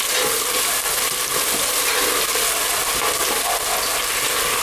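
Chopped onions with chilli powder and turmeric sizzling in hot oil in a pressure-cooker pot, a steady frying hiss, while a wooden spatula stirs them and now and then scrapes or taps against the pot.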